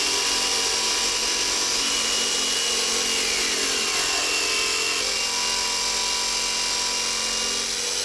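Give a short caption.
Skil corded jigsaw cutting through a wooden panel, its blade driven from a drilled starter hole along a marked opening. The motor starts at once, runs steadily under load.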